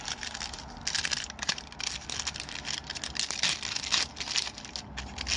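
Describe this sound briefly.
Foil wrapper of a 1992-93 Upper Deck hockey card pack being torn open and crinkled by hand.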